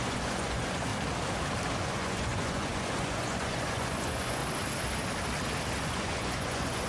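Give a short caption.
Steady rushing of a creek flowing over rocks and flood debris.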